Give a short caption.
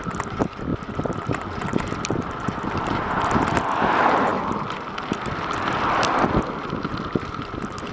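Wind rushing over a bicycle-mounted camera's microphone while riding at speed on a tarmac road, with small rattles and knocks from the bike over the road surface and a steady high whine.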